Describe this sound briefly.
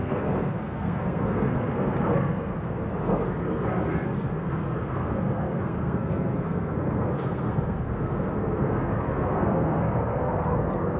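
Military aircraft passing overhead in an air-parade formation: a steady engine rumble that grows gradually louder.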